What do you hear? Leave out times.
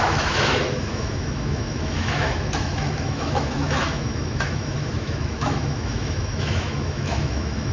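Steady low rumble of a building's HVAC ventilation, with several short scraping swipes of a trowel and hands working a wet scratch coat of mortar onto a masonry wall.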